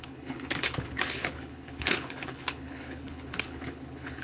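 Plastic MRE packaging crinkling and clicking as it is handled: irregular sharp crackles and taps, the loudest about one and a half seconds in.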